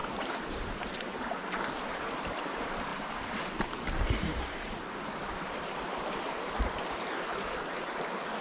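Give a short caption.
Creek water running steadily over rocks.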